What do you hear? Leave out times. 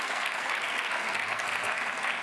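Large audience applauding steadily, a dense clatter of many hands clapping.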